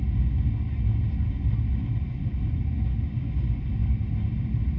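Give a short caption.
Steady low rumble inside the cabin of a Boeing 777-200 airliner in flight on its descent: engine and airflow noise, even and unchanging.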